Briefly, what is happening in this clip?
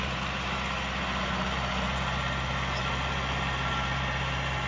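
Heavy diesel engine of earthmoving machinery running steadily near idle.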